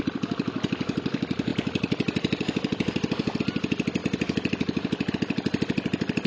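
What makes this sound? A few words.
engine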